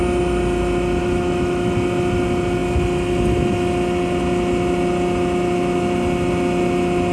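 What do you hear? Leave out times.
Palatek Sullivan 20 hp rotary screw air compressor running steadily under power, a steady hum with a whine.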